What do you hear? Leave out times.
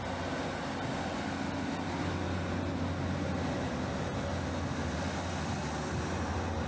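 Diesel passenger train at the platform. A few brief high squeals come first.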